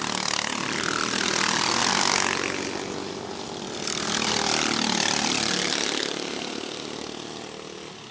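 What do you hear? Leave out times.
Several 13 hp four-stroke racing kart engines running at high revs as karts pass close by.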